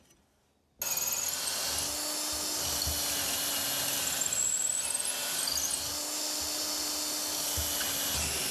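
Cordless drill boring a hole into an oak board. It starts abruptly about a second in and runs at a steady pitch.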